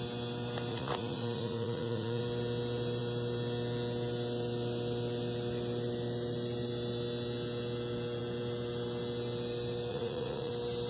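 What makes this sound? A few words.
mains hum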